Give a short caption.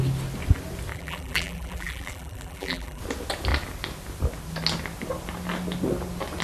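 Close-miked mouth sounds of eating.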